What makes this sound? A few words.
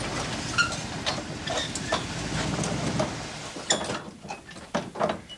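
car engine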